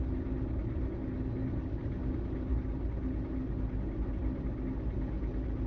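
Car engine running, heard from inside the cabin: a steady low rumble with a faint constant hum.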